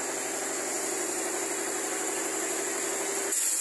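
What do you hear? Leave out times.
Sawmill driven by a Mitsubishi Fuso truck diesel engine, running steadily.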